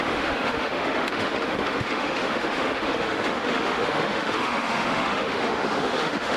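Steady hiss of a heavy thunderstorm downpour driven by gusty wind, holding at an even level throughout.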